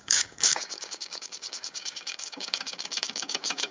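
Ratchet socket wrench clicking fast and evenly, about twelve clicks a second, as a 13mm socket is spun by hand to run a bolt up into a rubber-grommeted mounting, after a few sharper clicks at the start.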